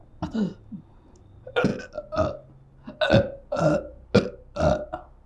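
A man belching repeatedly: about eight loud burps in quick succession, some closely paired.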